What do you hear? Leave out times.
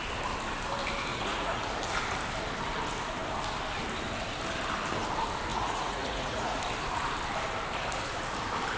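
Water drops falling in a cave: a dense, steady patter of drips with frequent short pitched plinks of drops landing in water.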